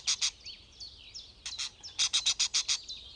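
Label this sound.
lorikeet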